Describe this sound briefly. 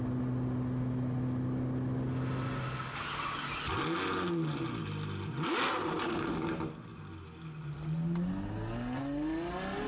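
Ferrari sports-car engines running through the gears. The engine note holds steady and steps in pitch at each shift for the first two-thirds.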